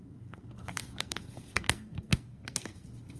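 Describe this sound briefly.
Plastic film packaging bags, some foil-lined, crinkling and crackling irregularly as they are handled, flexed and opened. A faint steady low hum sits underneath.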